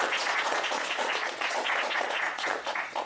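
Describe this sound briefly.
Audience applauding.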